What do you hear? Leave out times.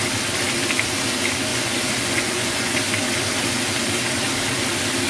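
Beef pieces sizzling steadily as they sear in oil in a frying pan, over a steady mechanical hum.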